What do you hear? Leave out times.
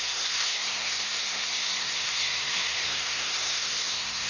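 Bachmann HO scale model train, a Canadian National diesel locomotive pulling freight cars, running fast around an oval of track: a steady whir of the small electric motor and wheels on the rails.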